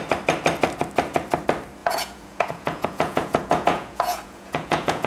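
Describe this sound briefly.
Chef's knife chopping fresh spinach leaves on a plastic cutting board.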